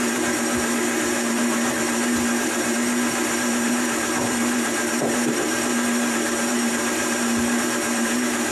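KitchenAid Classic Plus stand mixer running steadily with a constant motor hum, its beater mixing cake batter in a stainless steel bowl, with a few light clicks.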